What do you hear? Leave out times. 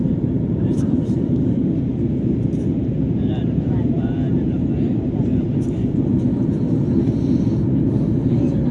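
Steady airliner cabin noise from the engines and airflow during descent for landing: an even, low rush with a few faint clicks.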